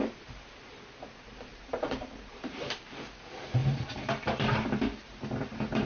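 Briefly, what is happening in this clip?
Alpha Wave GXR-EW plastic bidet seat being pushed and settled onto its mounting bracket plate, its lid lifted and lowered: scattered plastic knocks and rubbing.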